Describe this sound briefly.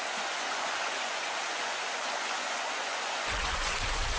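A small stream running, a steady rush of water, with a few faint knocks.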